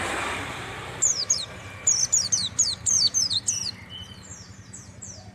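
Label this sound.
white-eye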